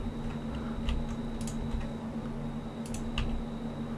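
A few scattered, faint computer keyboard key presses and clicks over a steady low hum.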